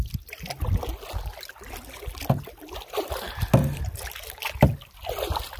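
Paddling a Swift Solo Prospector canoe: separate paddle strokes through the water about every second or so, with water swishing and trickling along the hull.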